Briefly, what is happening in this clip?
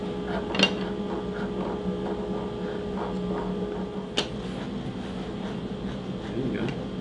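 Needle files rasping on small wooden fidget-spinner pieces in short hand strokes.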